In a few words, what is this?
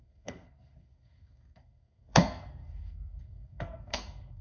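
side scoop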